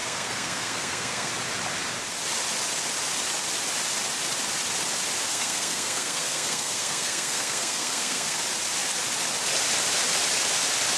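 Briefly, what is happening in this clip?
Water of a stepped cascade fountain pouring in sheets over its ledges: a steady rushing splash.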